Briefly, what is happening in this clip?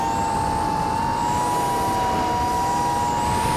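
Brushless motors and propellers of a 180 mm quadcopter whining steadily in flight, heard from its onboard camera: several close tones that step up slightly in pitch a couple of times as the throttle changes, over a hiss of rushing air.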